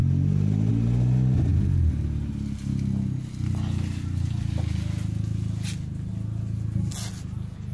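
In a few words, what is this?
car engine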